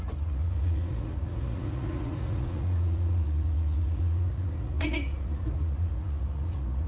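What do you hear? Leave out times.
Boat engine running with a loud, deep, steady drone.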